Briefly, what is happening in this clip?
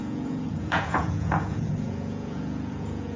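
Wire hand whisk clinking against a glass mixing bowl as thick chocolate cake batter is folded: a few scattered clicks.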